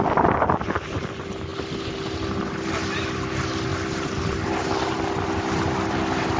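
Motorboat engine running steadily while the boat is under way, a constant hum under the rush of water along the hull and wind on the microphone. A louder rush of noise fills the first second, then the sound settles.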